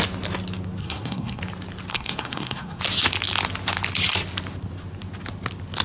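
Foil Pokémon booster pack wrapper crinkling and tearing as it is opened by hand, in a few short rustling bursts, the loudest about three to four seconds in.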